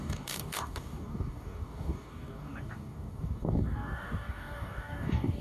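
A woman's voice starts a long held sung note about four seconds in, over a steady low rumble, with a few sharp clicks in the first second.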